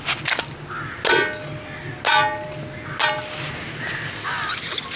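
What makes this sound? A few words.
pouring water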